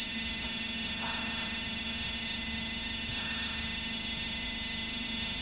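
Steady electrical hum with a high-pitched whine over it. Faint rustles about one and three seconds in.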